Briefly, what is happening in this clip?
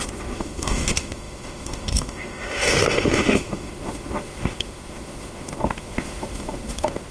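Close-up chewing of food from a bowl of noodles, chicken and snow fungus: a mouth working a full mouthful.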